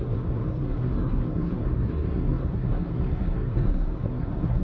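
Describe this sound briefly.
Renault Clio IV with a turbocharged 1.2 TCe petrol engine cruising at highway speed.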